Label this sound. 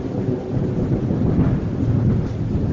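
thunder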